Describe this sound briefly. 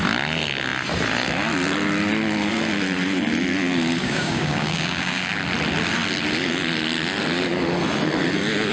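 MX2-class motocross bikes racing, their engines revving up and down repeatedly as the riders work the throttle through jumps and turns.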